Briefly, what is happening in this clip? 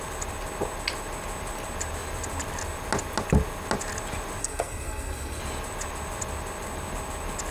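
A few sharp clicks.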